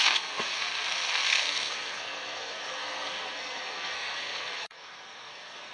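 A person plunging into a swimming pool: a sudden splash just after the start, then churning water settling for a second or two over a steady background hiss. The hiss drops off abruptly about four and a half seconds in.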